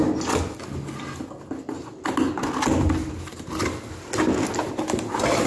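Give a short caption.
Cardboard box being cut and opened by hand: a knife scraping through the packing, cardboard flaps pulled back and rustling, with several sharp knocks.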